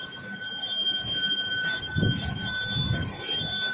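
Hands rustling and handling a padded fabric flute bag and its open zip compartment, loudest about two seconds in. A steady high-pitched whine, broken briefly now and then, runs underneath.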